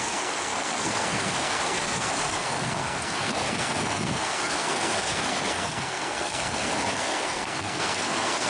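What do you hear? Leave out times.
Small lake waves washing and lapping at the shoreline, a steady rush of water.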